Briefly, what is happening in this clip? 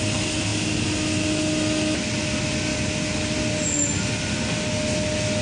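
Toilet paper production line running.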